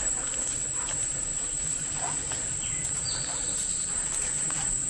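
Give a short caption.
Steady, high-pitched insect chorus in summer woodland, with footsteps swishing through tall grass and a low rumble underneath.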